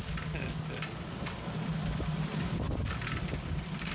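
Riding a bicycle along a rough sandy street: wind buffeting the microphone as a steady low rumble, with the bike's occasional light clicks and rattles.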